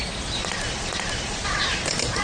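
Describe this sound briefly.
Sharp, irregular metallic clicks from a bicycle's rear cassette and chain being handled.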